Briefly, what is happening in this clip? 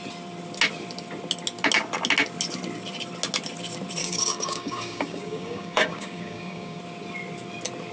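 Metal cookie cutters and hands working dough on a granite countertop: scattered clicks, taps and knocks, with plastic wrap crinkling now and then.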